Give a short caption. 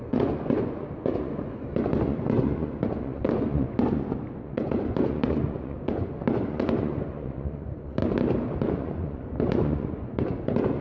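Aerial fireworks bursting in a rapid, continuous barrage.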